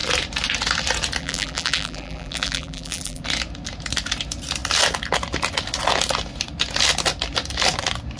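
Foil wrapper of a Pokémon TCG booster pack crinkling and tearing as it is ripped open, a run of sharp crackles loudest about halfway through, going quieter near the end.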